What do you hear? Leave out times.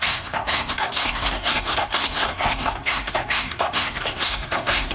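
Handheld metal ice shaver scraped rapidly back and forth across a block of ice, shaving it for raspados, in quick continuous strokes.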